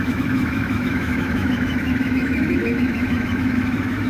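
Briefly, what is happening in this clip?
HE3D K280 delta 3D printer running a print: a steady mechanical hum from its stepper motors and cooling fan.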